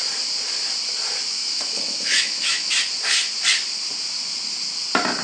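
Piadina dough being scraped out of a wooden bowl: five quick scraping strokes about one and a half to three and a half seconds in, then one dull knock near the end. A steady high-pitched background hiss runs underneath.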